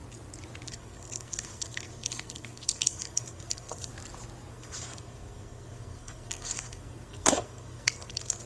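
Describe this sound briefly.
A Maltese dog crunching and chewing hard homemade sweet-potato dog cookies from a plate: short crisp crunches at irregular intervals, over a steady low hum.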